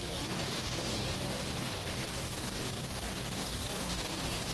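Fountain water falling down a tiered wall and splashing into a stone basin: a steady, even rush of water.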